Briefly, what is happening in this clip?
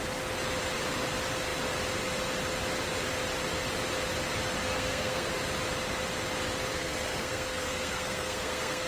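Radio-controlled model airplane in flight, heard from a camera mounted on the airframe.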